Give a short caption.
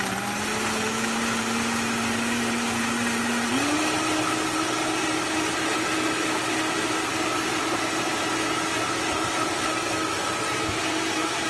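Vitamix Super 5200 blender motor blending a smoothie of berries, soaked nuts and liquid. It starts up.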